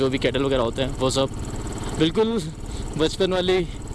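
A man talking over the steady low running of a motorcycle engine while it is ridden along the road.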